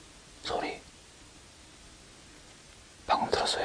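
A man whispering two short hushed phrases, one about half a second in and one near the end, over faint steady background hiss.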